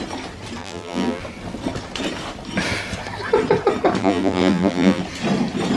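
Australian cattle dogs licking ceramic plates clean, a rapid run of tongue laps with the plates clinking and scraping on the hard floor, louder and quicker from about halfway through.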